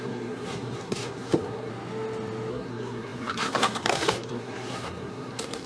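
Hands handling packaging: a foam insert, cardboard box flaps and plastic-wrapped parts rustling and crinkling. There are two sharp clicks between one and two seconds in, and the loudest rustle comes in a burst around four seconds in.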